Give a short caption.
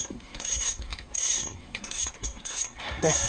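Ice-fishing reel ratcheting in short, irregular bursts of clicks while a hooked bass is fought up to the hole.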